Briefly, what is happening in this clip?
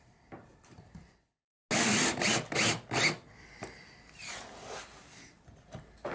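An aluminium router insert plate being handled and settled into its recess, with light scrapes and clicks.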